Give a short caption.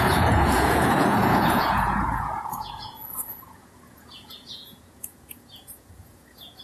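A vehicle passing on the street.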